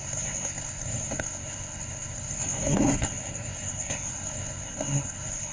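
Steady background hiss with a high-pitched whine running through it, and a single sharp click about three seconds in.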